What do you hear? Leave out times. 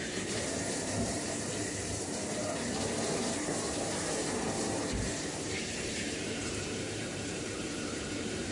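Water running from a hand-held grooming-tub sprayer.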